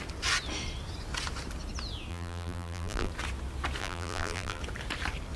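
A puppy and an older dog play-fighting at close range: scattered soft scuffles, clicks and mouthing noises, with a brief high falling squeak about one and a half seconds in.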